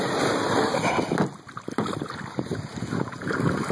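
Wind rushing over the microphone, with a few sharp knocks and clunks from the plastic kayak as a person stands and shifts about in it; the loudest knock comes about one and a half seconds in.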